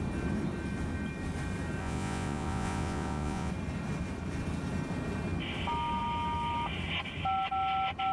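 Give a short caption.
Freight train's cars rolling steadily past a grade crossing, heard from inside a car.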